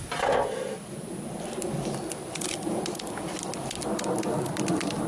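Lid of a Tetragonula carbonaria stingless native bee hive box being prised off: the resin and wax seal holding it crackles and tears in a run of sharp clicks, over a low buzz of bees. One louder knock about half a second in.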